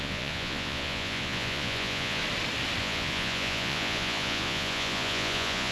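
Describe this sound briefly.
Water spilling over the granite steps of a reflecting-pool cascade, a steady splashing rush.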